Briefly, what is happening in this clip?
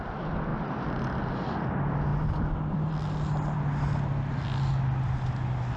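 Steady rush of a shallow river flowing around a wading angler.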